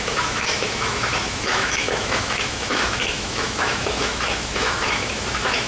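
Close-miked chewing of a mouthful of sushi roll: soft, wet mouth clicks and smacks coming irregularly, a few each second.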